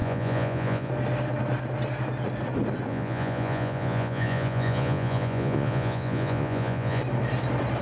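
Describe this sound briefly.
Wirtgen W250 cold milling machine running steadily as it moves slowly on its crawler tracks, its heavy engine sound joined by a constant high-pitched squeal.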